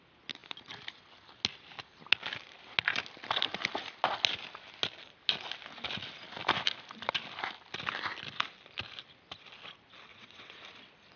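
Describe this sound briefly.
Small stones and gravel being handled and rummaged through by hand: short clicks and scrapes of pebbles, in two busy spells with a quieter pause in between.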